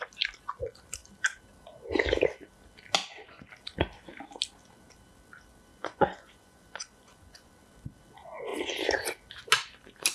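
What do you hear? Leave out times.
Close-miked chewing and biting of spicy noodles and rice, with crunching from napa cabbage kimchi and small clicks of the spoon and chopsticks.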